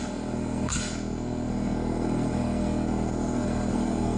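Pneumatic nail gun firing twice, about a second apart, driving nails into a wooden girt on a barn pole, over the steady sound of an engine running.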